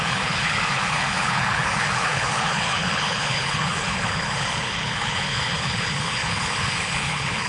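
Eurofighter Typhoon jets taxiing, their twin EJ200 turbofans giving a loud, steady jet noise with a thin high whine held over it.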